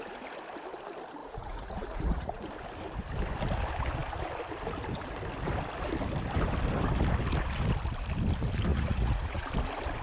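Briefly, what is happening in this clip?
Steady rush of a brook's flowing water.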